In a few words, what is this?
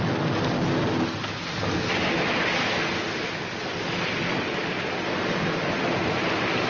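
ocean waves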